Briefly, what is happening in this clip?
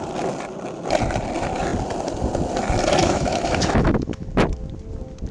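Skateboard wheels rolling over rough asphalt.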